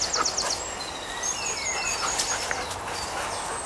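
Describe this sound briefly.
Wild birds singing.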